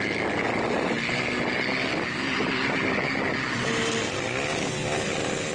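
Four-wheel-drive SUV engine running steadily while the vehicle drives over desert sand, with pitch shifting a little as the throttle changes.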